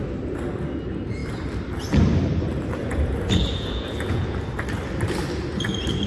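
Table tennis ball clicking off the table and paddles in an irregular string of light taps over a steady murmur of room noise. There are a couple of thin, high squeaks about three and a half seconds in and again near the end.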